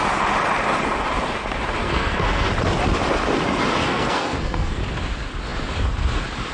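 Wind buffeting the microphone, with the steady hiss of skis sliding over snow.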